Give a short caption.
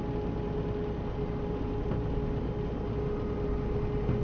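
Claas combine harvester's diesel engine running steadily at low revs, with a steady whine over the engine note, as the machine creeps up onto a low-loader trailer.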